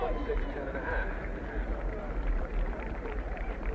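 Stadium crowd murmur with faint, distant voices. A voice is briefly audible in about the first second.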